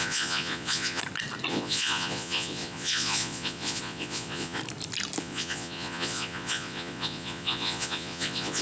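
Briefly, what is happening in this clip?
Close-miked ASMR eating sounds: chewing and crunching on fried croaker fish, with many irregular wet mouth clicks.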